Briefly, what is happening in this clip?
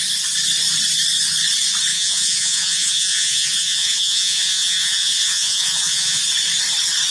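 Steady, high-pitched drone of an insect chorus.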